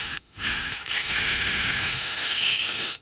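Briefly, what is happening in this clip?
Tap water pouring in a stream into a kitchen sink full of soap foam.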